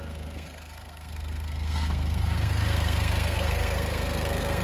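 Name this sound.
diesel generator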